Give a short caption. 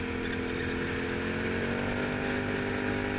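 Can-Am Outlander 1000 XT-P ATV's V-twin engine running at a steady cruise on a gravel road.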